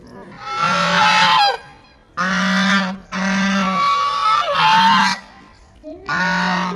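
Domestic geese honking, about five loud, harsh calls in a row, each under a second long, with short gaps between them.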